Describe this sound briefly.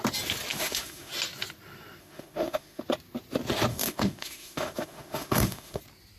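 Scattered sharp clicks and knocks of hand tools prying at the plastic clips of a car's wheel-arch liner.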